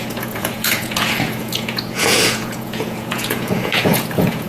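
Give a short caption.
A person eating chicken pot pie: soft chewing with small clicks and taps of a plastic fork scooping food on a paper plate.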